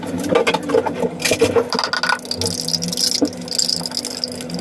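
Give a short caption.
Kitchen utensils and dishes clinking and rattling in irregular handling noises, with a faint steady high tone underneath.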